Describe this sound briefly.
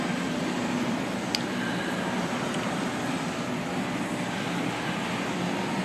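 Steady low background rumble.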